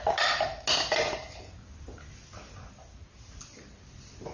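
Metal spoon clinking against a bowl while scooping crumb base: a few sharp clinks in the first second and again near the end, quiet in between.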